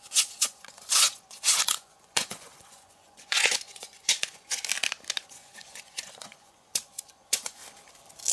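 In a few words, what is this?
tearing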